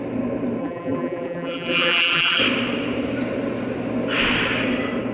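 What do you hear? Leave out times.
Three breathy rushes of air over a low steady drone.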